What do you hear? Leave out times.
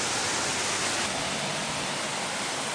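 Steady, loud rush of water falling over rocks, like a small waterfall or dam spillway.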